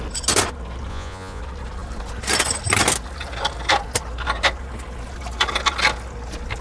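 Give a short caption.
Wort trickling steadily out of a grain basket hoisted above a stainless brew kettle, with sharp metallic clinks and rattles from the basket's handle and the block-and-tackle hardware.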